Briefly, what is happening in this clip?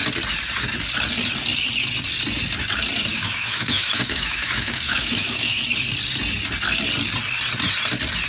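Small battery-powered Wave Racers toy cars running around a plastic race track: a steady high whir of the tiny motors with the rattle of wheels on the plastic track, and a few faint clicks.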